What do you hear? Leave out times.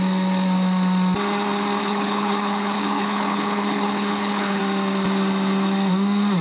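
Glass-jar countertop blender puréeing tomatoes, serrano chiles, onion and garlic with water. A few handling knocks as the jar goes onto the base.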